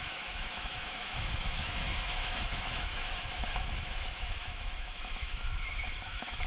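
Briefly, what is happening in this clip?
Onboard sound of a KTM Freeride E electric dirt bike riding a rough gravel track: wind buffeting the camera microphone and the bike rattling over stones, in uneven gusts.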